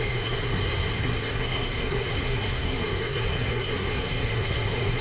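Steady low hum with an even hiss underneath, unchanging throughout: the background noise of the recording during a pause, with no speech.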